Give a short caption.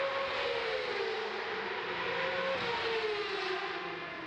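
Racing motorcycles lapping the circuit, loud: one engine note rises and falls slowly in pitch over a steady wash of engine noise.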